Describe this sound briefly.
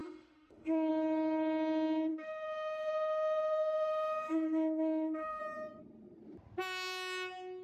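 Train horns sounding repeatedly: a long blast.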